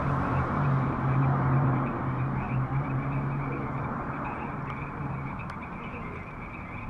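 Movie trailer soundtrack playing through a tinny drive-in theater speaker: muffled and hissy, with no clear words, over a low steady hum that fades out about five seconds in.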